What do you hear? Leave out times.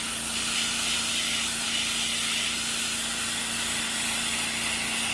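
High-pressure water spray from a pressure-washer lance hitting steel framework: a continuous steady hiss.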